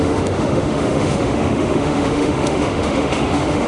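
R142A subway train running steadily at speed on elevated track, heard from inside the car: a continuous running noise with a few scattered clicks of the wheels over rail joints.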